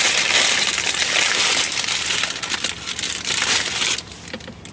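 Paper bakery bag crinkling and rustling as it is handled and opened. The crackling stops about four seconds in.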